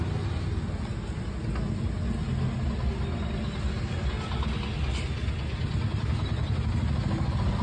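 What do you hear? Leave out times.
Street traffic: a steady rumble of passing motorbikes and other vehicles.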